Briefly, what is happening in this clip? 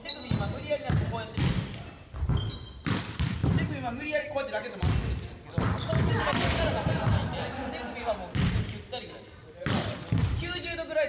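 Badminton rackets striking shuttlecocks and players' footfalls on a wooden gym floor, in quick irregular knocks through the whole stretch, with indistinct voices in the hall.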